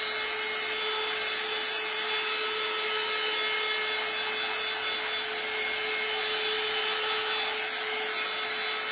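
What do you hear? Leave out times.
Small handheld heat tool switched on and running.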